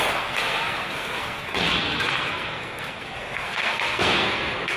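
Ice hockey play: several sharp knocks of puck and sticks against the ice and boards, the loudest about two seconds in and again about four seconds in, over steady arena crowd chatter.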